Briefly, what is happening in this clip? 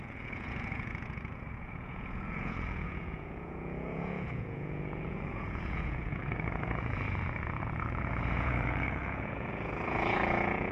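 Vintage and classic motorcycles accelerating away from an intersection, engines revving and pitch rising and dropping as they change gear.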